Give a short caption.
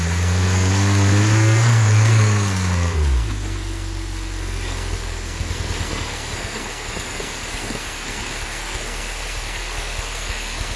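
Rock crawler buggy's engine revving up and down in several swells as it climbs a rock ledge.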